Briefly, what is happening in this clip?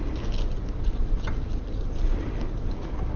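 Hands setting a trimmed Curcuma ginger flower stem into an ikebana arrangement: light rustling of stems and foliage with scattered small clicks and taps.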